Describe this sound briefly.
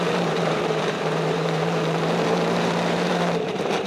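Race car engine heard from inside the cockpit at racing speed.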